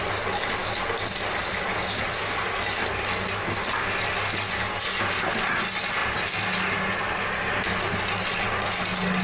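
Metal spoon stirring sugar into water in a stainless steel pot, scraping and with occasional light clinks against the pot, to dissolve the sugar for syrup.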